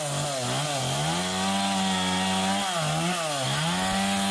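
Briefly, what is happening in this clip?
Two-stroke chainsaw cutting into a felled coconut palm's crown, running at high revs with brief dips under load.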